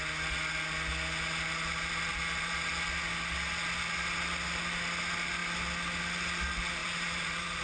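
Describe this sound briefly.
Kid kart's small two-stroke engine at racing speed, heard from on board. Its pitch climbs as the kart accelerates and holds steady down the straight.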